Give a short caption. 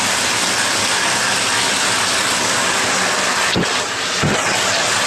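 Water running steadily from a bath tap, filling the tub.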